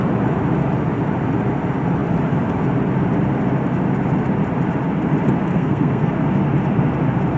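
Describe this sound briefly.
Steady road and engine noise of a car driving through a highway tunnel, heard from inside the cabin: an even rumble and roar at a constant level.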